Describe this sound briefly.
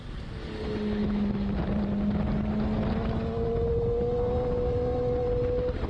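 Racing motorcycle engine heard on board at speed, with wind rushing over the microphone.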